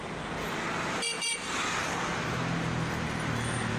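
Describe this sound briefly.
Road traffic with motorbikes and scooters passing.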